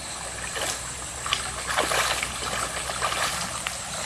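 Shallow stream trickling, with soft splashes of rubber boots wading through the water, several in a row about two seconds in.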